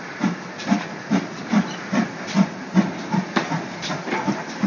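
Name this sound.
steam locomotive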